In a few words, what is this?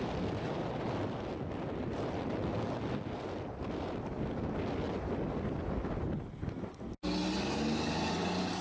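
wind noise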